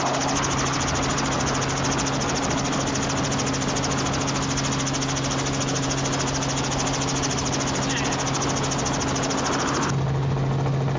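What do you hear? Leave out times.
Helicopter in flight, heard from inside the cabin: a steady low hum under a wide hiss.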